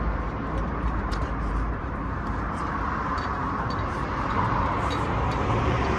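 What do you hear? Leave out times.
Road traffic passing: vehicles go by one after another.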